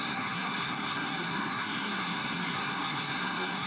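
Gas brazing torch flame burning with a steady hiss while it heats a copper pipe joint on a refrigerator compressor.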